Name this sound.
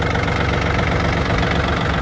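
tractor engine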